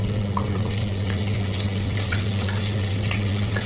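Chopped onion sizzling as it is spooned into a hot pan of browned garlic, with a steady frying hiss and small clicks of a wooden spoon against the pan and bowl. A steady low hum runs underneath.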